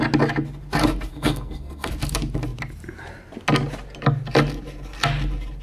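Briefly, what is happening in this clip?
Wooden cabinet panels being fitted together onto dowels and furniture-connector bolts: irregular knocks, wood-on-wood rubbing and scraping as a panel is pushed down and shifted into place.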